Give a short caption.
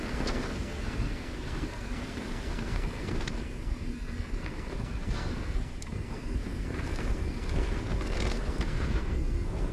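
Mountain bike rolling down a dirt trail: steady wind rush on the camera microphone over the rumble of the tyres, with frequent clicks and rattles from the bike.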